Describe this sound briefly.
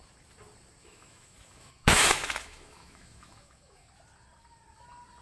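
Explosive .22 air rifle pellet detonating as it hits an old phone.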